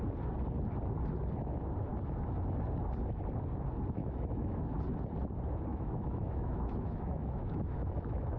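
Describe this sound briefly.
Dishwasher in its wash cycle heard from inside the tub: water jets from the spray arms pelting the dishes and racks in a steady, dull rush, with light ticks of droplets striking.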